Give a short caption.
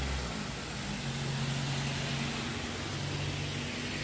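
Traffic on a rain-wet city road heard from above: the low engine hum of passing vehicles over a steady hiss of rain and wet tyres.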